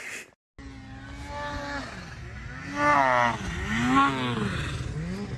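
Snowmobile engine revving, its pitch swelling up and down again and again as the sled ploughs through deep powder. It comes in about a second in.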